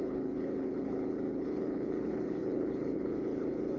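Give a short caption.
Coleman CT200U mini bike's small single-cylinder engine running steadily under load as it is ridden, its pitch shifting a little now and then.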